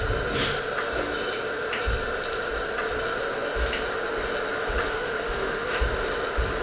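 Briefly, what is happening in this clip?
Lidded stainless-steel pots simmering on an electric hob: a faint steady hiss and hum with scattered light ticks and soft irregular low bubbling thumps.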